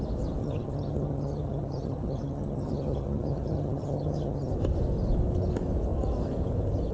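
Outdoor ambience at a tennis court: a steady low rumble with faint, scattered high chirps, and a couple of light clicks about four and a half and five and a half seconds in.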